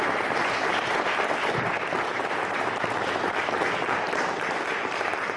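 Audience applauding, many hands clapping at once, cut off abruptly about five and a half seconds in.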